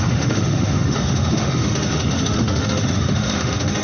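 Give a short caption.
A 52 cc two-stroke brush-cutter engine on a homemade motorized bicycle, running steadily under way.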